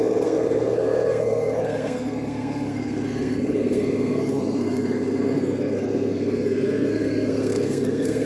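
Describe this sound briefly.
Engine sound simulator on a Redcat Ascent RC rock crawler playing a simulated truck engine through its speaker.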